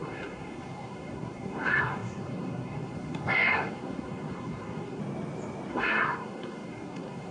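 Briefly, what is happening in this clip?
Domestic cat meowing.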